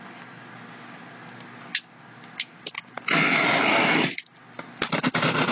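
A cardboard shipping box being cut open: one loud scrape about a second long as the tape is slit, with scattered clicks and taps from the box being handled before and after.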